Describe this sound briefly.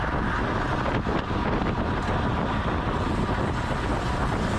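Wind rushing over the microphone of a camera on a road bicycle ridden at racing speed, a steady loud rush with a faint steady whine underneath.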